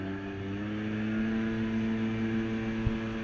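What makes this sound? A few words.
jet ski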